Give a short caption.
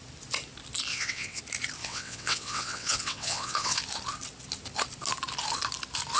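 Purple glitter slime being pulled out of a clear plastic jar and stretched onto more slime, with sticky clicks, crackles and wet squelching.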